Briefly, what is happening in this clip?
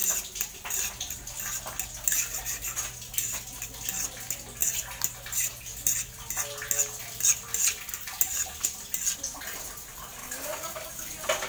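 Metal spatula scraping and clinking against a metal wok, many quick strokes, while stirring silk squash and egg in a bubbling broth, with a steady simmering hiss underneath.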